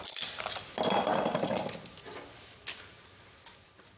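GRIP 1.25 lb fiberglass camping hatchet splitting thin sticks of kindling on a wooden stump: a sharp chop about a second in, among the light clatter of wooden splinters, then a few scattered soft knocks.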